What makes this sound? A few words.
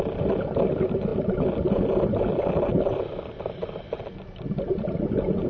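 scuba bubbles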